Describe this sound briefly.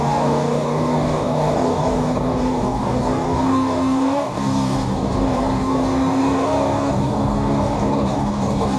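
Race car engine heard from inside the cockpit at speed, its pitch climbing under acceleration and dropping off again several times as the throttle is lifted.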